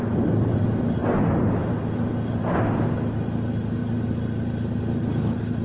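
Shelling: two explosions from artillery or rocket fire, about a second and a half and two and a half seconds in, each a sudden blast with a rumbling decay, over a steady low hum.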